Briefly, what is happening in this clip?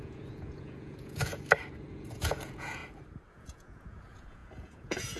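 Chef's knife knocking and scraping on a wooden cutting board and a white enamel bowl as carrots are pushed into the bowl and green peppers are sliced; irregular, separate knocks and taps.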